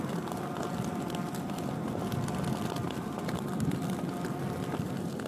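Dry grass burning: scattered crackles and pops over a steady hiss, with a faint steady whine underneath.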